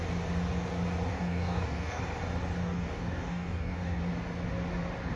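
Chiltern Railways Class 168 diesel multiple unit pulling away, its diesel engines giving a steady low drone that fades slightly as it moves off.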